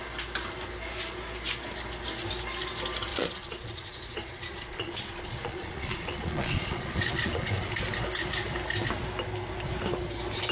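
Maxant hand-cranked stainless steel honey extractor being turned, honey frames spinning in the drum with a busy metallic clicking and rattling. The rumble of the spinning basket builds and grows a little louder about halfway through.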